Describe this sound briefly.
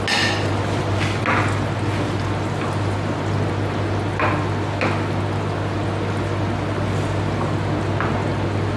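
A plastic ladle stirring a thick beef-and-potato curry in a pot, knocking sharply against the pot now and then.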